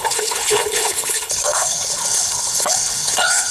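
Buttermilk poured from a plastic jug into a metal pot, filling it with a steady splashing pour. Then a ladle clinks against the metal pot four times, each clink ringing briefly.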